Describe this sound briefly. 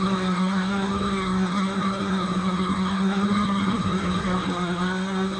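450-size quadcopter's electric motors and propellers running in flight, heard close up from the keychain camera mounted on the frame: a steady, loud hum with a whine above it, the pitch wavering slightly as the throttle changes.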